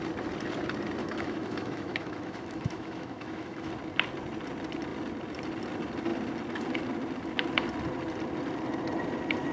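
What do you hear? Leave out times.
Electric bike being ridden: the steady whir of its motor and drivetrain, with a few sharp clicks or rattles.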